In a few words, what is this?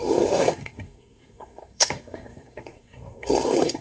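slurping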